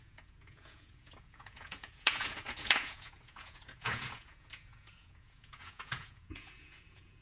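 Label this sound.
soil bag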